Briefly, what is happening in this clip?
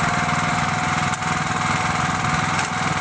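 Merry Tiller garden tiller's small gasoline engine running steadily while the tiller churns through garden soil.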